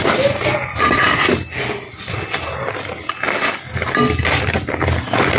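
Soil scraped and tipped from a metal hand trowel into a plastic planting bag and pressed down by hand: irregular scraping and rustling with small clinks, and a sharp click about four seconds in.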